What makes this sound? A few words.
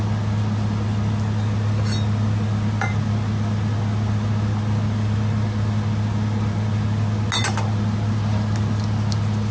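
spoon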